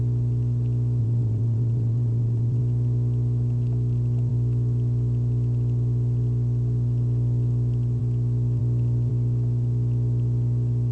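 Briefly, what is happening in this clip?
A steady low electrical hum with a stack of evenly spaced overtones, unchanging in pitch and level.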